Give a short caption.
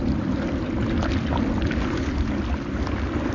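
Small waves lapping steadily at the lake's edge, over a low rumble of wind.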